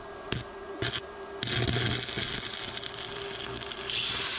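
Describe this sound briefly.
Stick arc welding rebar onto a steel frame with a small inverter welder.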